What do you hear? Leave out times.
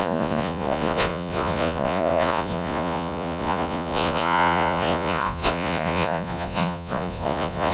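Hands working the plastic electrical connectors off the brake pressure sensors on a master cylinder: scattered clicks, taps and knocks of plastic and metal. The connectors are stuck and need repeated tugging.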